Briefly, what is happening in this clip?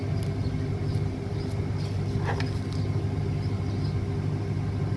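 A steady low machine hum, as of a motor running, under a few scattered light clicks and taps.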